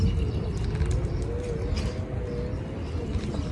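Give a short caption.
Hoverboard rolling over concrete: a low rumble from the wheels with a wavering hub-motor whine that rises and falls as it speeds up, slows and turns.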